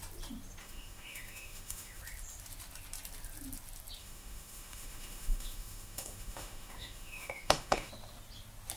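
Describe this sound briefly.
Birds chirping now and then in the background.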